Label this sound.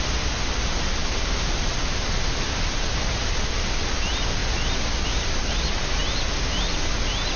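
microphone hiss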